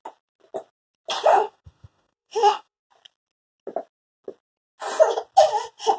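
A toddler's short, breathy vocal bursts and excited huffs, with a quick run of four together near the end.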